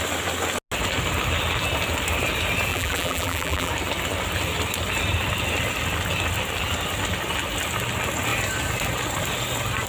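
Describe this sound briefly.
Squash and string beans simmering in coconut milk in a pot, with a steady sizzling and bubbling.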